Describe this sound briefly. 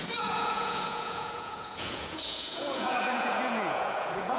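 A basketball being dribbled on a hardwood gym floor during live play, with men's voices calling out throughout.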